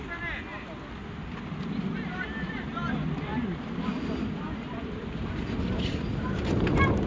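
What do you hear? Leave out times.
Wind rumbling on the microphone, with distant high-pitched shouts and calls from young footballers on the pitch.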